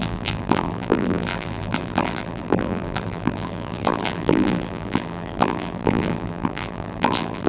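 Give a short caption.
Tennis ball rallied against a backboard: repeated racket strikes, the ball bouncing on concrete and rebounding off the board.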